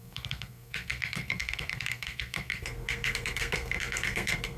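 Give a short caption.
Typing on a FROG MINI mechanical keyboard with full metal keycaps over Geon Clear switches: a fast, dense run of keystroke clacks, broken by a few short pauses.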